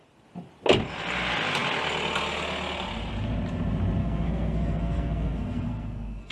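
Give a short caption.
Sounds inside a car.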